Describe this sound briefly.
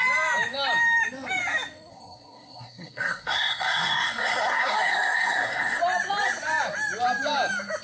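Several Kukuak Balenggek roosters crowing at once, their long multi-syllable stepped crows overlapping almost without pause.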